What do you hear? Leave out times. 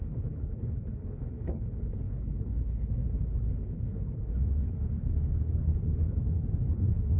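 Steady low rumble of a car and wind buffeting the microphone, with a few faint ticks.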